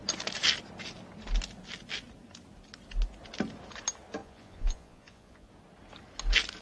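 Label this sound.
thud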